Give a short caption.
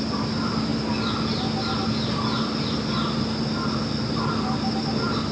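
Steady high-pitched insect drone, with short runs of chirps coming and going over it and a low steady hum beneath.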